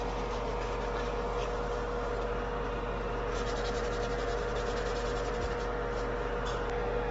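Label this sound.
circuit board cleaning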